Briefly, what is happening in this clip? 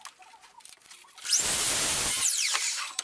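Compound miter saw crosscutting pallet boards.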